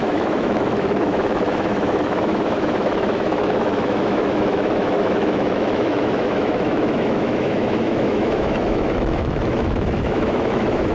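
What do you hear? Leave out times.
Helicopter hovering close overhead with a sling load, its rotor and turbine making a loud, steady beating drone.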